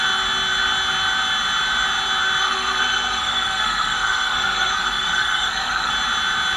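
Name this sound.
cordless drill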